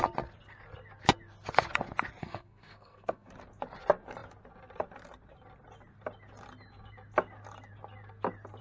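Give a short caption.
Irregular clicks, knocks and scrapes of hand tools and small parts being handled on a backpack blower's engine housing and wiring, over a steady low hum.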